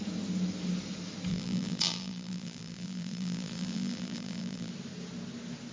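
Sliced onions frying in oil in a metal kadai, a steady sizzle over a low hum, with one sharp click about two seconds in.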